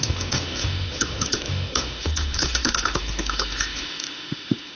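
Typing on a computer keyboard: a fast, irregular run of key clicks that thins out near the end.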